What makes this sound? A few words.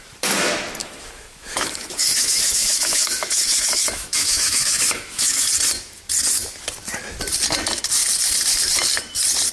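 wire brush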